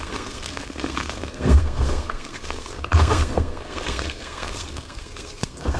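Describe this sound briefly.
Hands squeezing and scrunching loose powdered gym chalk in a bowl: soft, irregular crunching and crumbling.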